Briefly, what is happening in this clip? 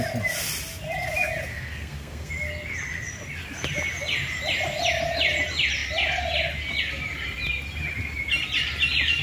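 Several birds chirping and calling.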